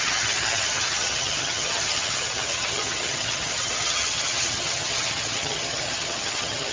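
Pork chops searing in hot oil in a frying pan, a steady, even sizzle.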